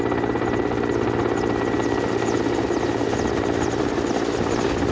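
Mi-8-type helicopter hovering low over a helipad: the main rotor beats fast and evenly over the engine noise, with a thin steady high tone, and the level holds steady throughout.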